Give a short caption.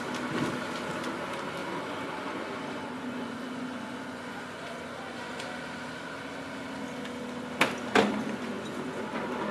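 Excavator-mounted Urus III cable yarder running steadily with a held whine while it hauls logs up the slope.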